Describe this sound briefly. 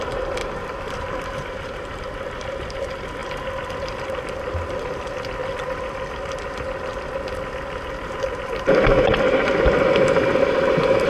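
Muffled underwater sound heard through a GoPro Hero 3+ waterproof housing.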